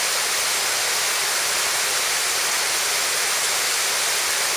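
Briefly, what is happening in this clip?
Forest stream running, a steady even rush of water.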